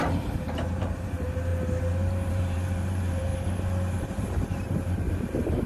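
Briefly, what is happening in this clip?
Komatsu PC210 hydraulic excavator's diesel engine running steadily with a hydraulic whine, its note swelling and easing as it digs and swings. Scattered clanks come from the bucket and earth.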